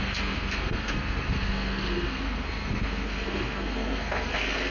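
Racing pigeons cooing in a wire crate, with a few sharp clicks and a steady low hum underneath.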